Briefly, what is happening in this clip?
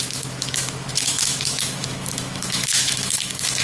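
A trading-card pack wrapper being torn and peeled open by hand, crinkling and crackling irregularly throughout, over a steady low hum.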